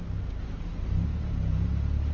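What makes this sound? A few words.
vehicle engine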